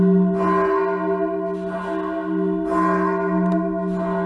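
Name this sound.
church bell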